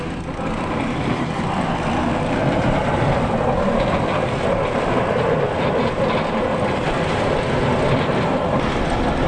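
Cat 257D compact track loader's diesel engine running under load as it pushes snow with its hydraulic blade: a steady mechanical noise that grows a little louder over the first couple of seconds.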